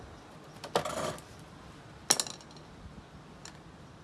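Metal clinks and rattles from a steel screwdriver being worked under the scooter's deck and laid down on concrete. A rattling clatter comes about a second in, and a single sharp, ringing clink a little after two seconds.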